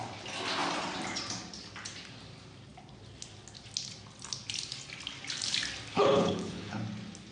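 Water splashing in a washbasin as a wet cat is bathed, with water poured over her from a plastic scoop and scattered splashes and drips. About five and a half seconds in comes a short, loud cry, the loudest sound.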